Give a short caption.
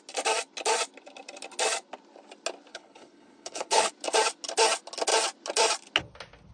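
Cordless drill boring shelf-pin holes into a wooden cabinet side through a shelf-pin jig: a quick run of short drilling bursts, one per hole.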